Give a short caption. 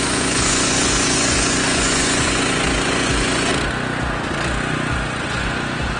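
Simpson PS4240H gas pressure washer running while its red zero-degree tip fires a loud, hissing jet of water onto concrete.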